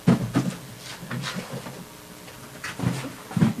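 Handling noises: a sharp knock about a quarter second in, then a few more knocks and scrapes, with a word or two muttered among them.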